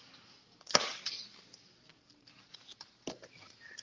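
A quiet room with one sharp knock about a second in, followed by a few faint clicks.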